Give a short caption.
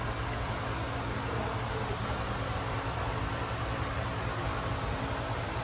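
Large fan running steadily: an even rushing noise over a low hum.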